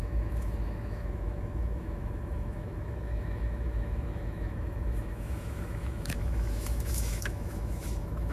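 Steady low rumble of a car's engine and road noise heard from inside the cabin while the car creeps along in slow traffic, with a faint steady hum over it. A single faint click comes about six seconds in.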